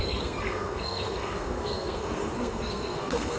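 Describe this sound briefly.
Honey bees buzzing around an open hive, a steady hum.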